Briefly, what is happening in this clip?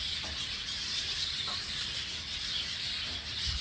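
A roomful of budgerigars chattering and warbling without a break, a dense, steady twittering.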